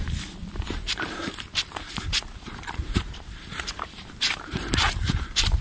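Footsteps through dry leaf litter and twigs under a thin layer of snow, coming in irregular, sharp crackling steps.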